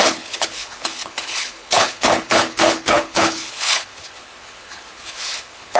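Wooden rolling pin beating a block of folded puff pastry dough on a wooden worktop: quick runs of dull strikes, about three a second, with a quieter stretch in the middle and a few more strikes near the end. The beating flattens and compacts the dough after its four-fold turn.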